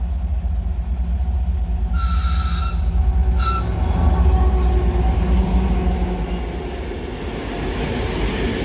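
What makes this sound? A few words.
diesel locomotive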